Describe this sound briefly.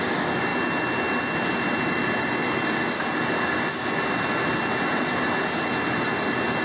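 Automatic corrugated-board pasting machine running steadily: a continuous mechanical drone and hiss with a steady high whine, and scattered light ticks.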